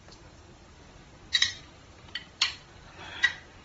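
A spoon clinking lightly against a bowl as chopped tomatoes are spooned out: four small, ringing clicks in the second half.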